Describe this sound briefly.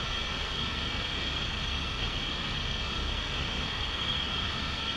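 Airbus AS350 (H125) helicopter in steady cruise flight, heard from inside the cabin: the single turbine engine's constant high whine over the low drone of the main rotor and airframe.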